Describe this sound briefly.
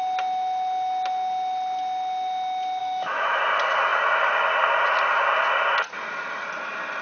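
Shortwave receiver hiss from the speaker of a Yaesu FT-1000MP Mark V HF transceiver. The hiss jumps abruptly between louder and softer stretches.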